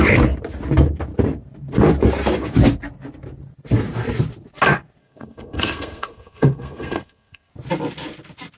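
Cardboard box and packaging tray being handled: scattered knocks and rustles, the sharpest about four and a half seconds in.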